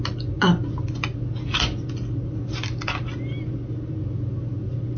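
Oracle cards being handled and shuffled: a scattering of light clicks and snaps, the sharpest about two seconds in, over a low steady hum.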